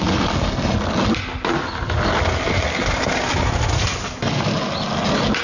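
Skateboard wheels rolling on rough asphalt during a backside 180 attempt, with sharp wooden clacks of the tail popping and the board landing about a second in, and more clacks of the board later.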